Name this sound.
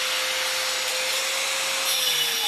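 angle grinder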